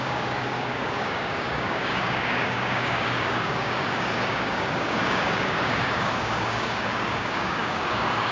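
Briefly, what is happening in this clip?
Jet airliner engines running steadily.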